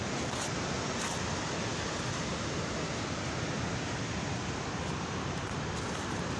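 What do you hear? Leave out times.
Steady rushing storm noise on a phone's microphone during a thunderstorm with hail.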